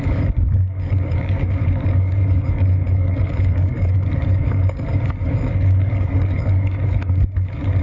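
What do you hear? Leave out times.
Continuous loud low rumble of riding noise, wind and road vibration, picked up by a GoPro Hero 2 mounted on a bicycle's seat post while riding over wet pavement in the rain, with a few brief dips.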